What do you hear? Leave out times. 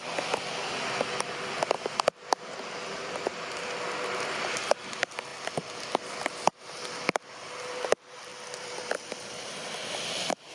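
Heavy rain pouring down, with large drops striking close to the microphone as many sharp, irregular taps over a steady hiss.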